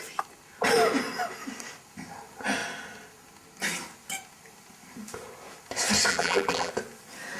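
A person coughing in a few short, separate bursts, with a busier cluster of coughs near the end.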